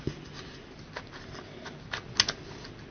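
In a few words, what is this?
puzzle cube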